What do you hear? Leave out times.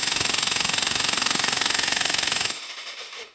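VEVOR electric jackhammer running with a rapid, steady hammering.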